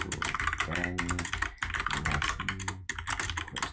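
Rapid typing on a computer keyboard: a fast, continuous run of key clicks as a line of code is entered.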